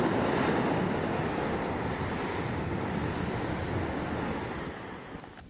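Ash eruption from the vent of Mount Yasur, a strombolian volcano: a loud, steady rushing noise of the ash column jetting out, fading about four and a half seconds in.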